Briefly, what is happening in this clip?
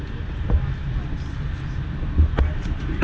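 Steady low rumble of an SBB Interregio passenger train running along the line, heard from inside the carriage.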